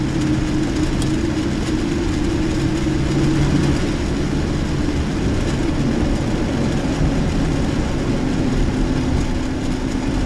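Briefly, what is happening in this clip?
Boeing 787-9 airliner's turbofan engines running steadily at idle thrust while taxiing, heard inside the cabin as a constant rushing noise with a steady low hum.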